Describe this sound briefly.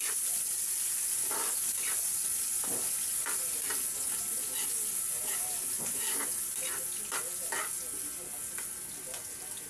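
Chopped onions and garlic sizzling in hot oil in a black wok, stirred with a metal spatula that scrapes and taps against the pan many times.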